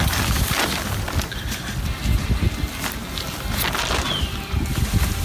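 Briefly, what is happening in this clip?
Woven polyethylene tarp rustling and crinkling as it is handled, with a few sharp crackles over a low rumble of handling noise on the microphone.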